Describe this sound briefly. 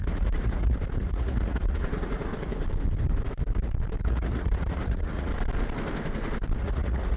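Bell AH-1S Cobra attack helicopter's two-bladed main rotor chopping loudly in a fast, continuous beat.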